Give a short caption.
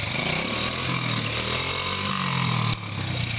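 A child's small four-wheeler engine running as it is ridden around, its pitch rising and falling.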